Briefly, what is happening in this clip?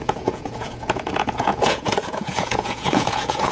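A cardboard trading-card blaster box being torn open by hand and its wrapped card packs handled, with crinkling, rustling and tearing, and scattered sharp clicks of cardboard.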